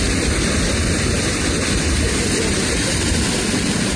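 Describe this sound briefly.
Steady rush of water running from a drinking-water tap at a mineral spring.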